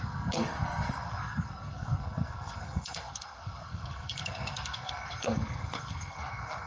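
Recurve bow shot twice: the string snaps sharply on release about half a second in and again near the end, with a few lighter clicks between as the next arrow is handled. Wind rumbles on the microphone underneath.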